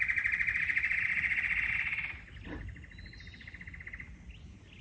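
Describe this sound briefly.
A male antbird singing.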